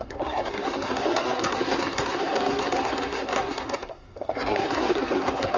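Domestic electric sewing machine running, stitching lace trim onto fabric in a fast even run of stitches. It stops for about half a second around three and a half seconds in, then starts again.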